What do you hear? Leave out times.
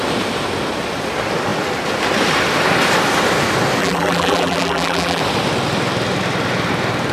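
Small sea waves breaking and washing up a sandy beach.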